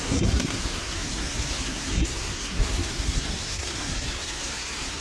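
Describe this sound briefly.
Steady rain with rolling thunder.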